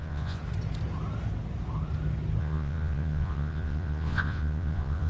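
Steady low rumble of road traffic, with a faint rising-and-falling tone repeating about twice a second and a few sharp clicks.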